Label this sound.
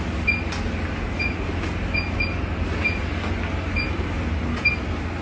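patient monitor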